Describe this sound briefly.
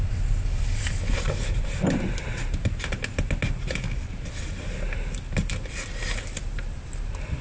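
Paper pages of a journal being turned and smoothed flat by hand: soft, irregular rustles and flicks of paper.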